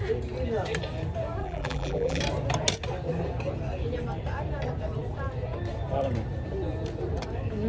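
Voices talking in the background over a steady low hum, with one sharp click about three seconds in.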